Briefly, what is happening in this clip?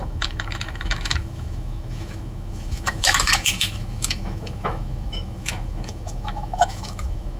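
Light clicks and knocks of kitchenware, a spatula tapping and scraping against a glass measuring jug while blended watermelon and yogurt are stirred.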